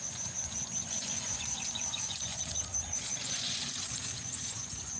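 Rice plants rustling as a hand brushes through the leaves and handles the ripening panicles.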